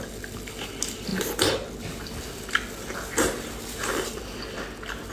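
Close-up eating sounds of a person chewing and sucking on cooked octopus tentacles: short, irregular wet slurps and smacks, a few seconds apart.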